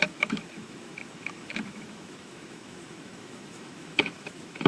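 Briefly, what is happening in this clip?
Birds feeding close to the camera, a woodpecker and dark-eyed juncos: irregular pecks, taps and scrabbles on seed and wood.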